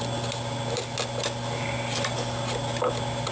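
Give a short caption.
Scattered small metallic clicks and clinks of a nut being worked into place with needle-nose pliers and fingers on a 3D printer's Z stage.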